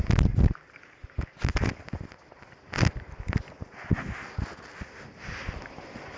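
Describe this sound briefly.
Handling noise on a phone's microphone: irregular bumps, knocks and rustles as it is held and moved.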